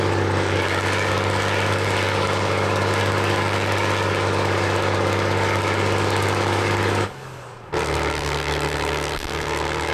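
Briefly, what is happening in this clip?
Big diesel engine of an 8x8 trial truck running hard under load as the truck climbs a steep dirt slope, its pitch rising and falling a little with the throttle.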